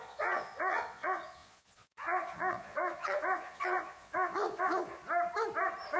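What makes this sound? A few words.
dog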